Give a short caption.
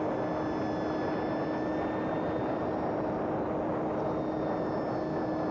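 A homemade electric radio-control airplane's brushless motor and propeller running at one steady pitch, over an even rush of air noise.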